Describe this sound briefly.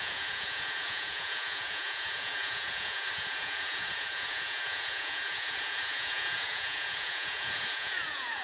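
Handheld electric drill spinning a hone in the bore of a model steam engine cylinder.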